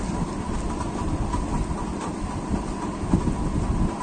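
A hand mixing and squeezing sliced onions with gram flour in a bowl for pakora batter, making a continuous irregular rustling and squishing.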